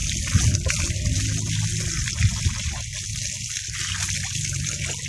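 Steady running water, trickling and splashing.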